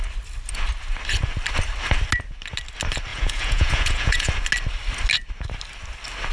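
Irregular knocks and thumps of a GoPro strapped to a moving dog's chest, its footfalls and the loose, swinging harness mount jolting the camera, over a low rumble. A few sharper clicks stand out, the loudest about two seconds in and another near five and a half.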